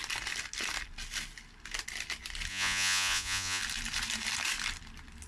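Tissue paper being unwrapped by hand, rustling and crinkling in an irregular run of rustles that is busiest through the middle, with a few sharper crackles.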